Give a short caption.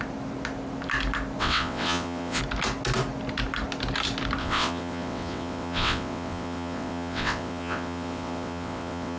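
Typing on a computer keyboard.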